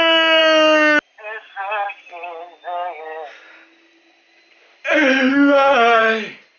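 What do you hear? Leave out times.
A man's voice singing and vocalising loudly. Three long held notes bend in pitch.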